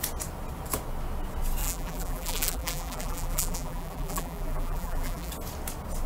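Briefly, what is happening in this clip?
Trading cards being handled and sorted: an irregular scatter of light clicks and snaps as cards are flipped and slid against one another, over a low steady hum.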